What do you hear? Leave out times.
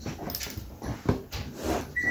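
Tin snips cutting along a cardboard shipping box: a series of short cuts and clicks.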